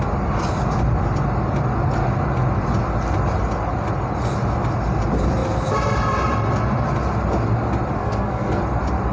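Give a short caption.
Steady low vehicle rumble.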